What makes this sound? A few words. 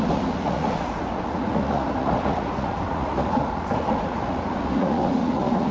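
tram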